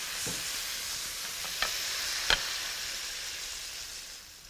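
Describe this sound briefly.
Stir-fried green beans and ground pork sizzling in a hot wok.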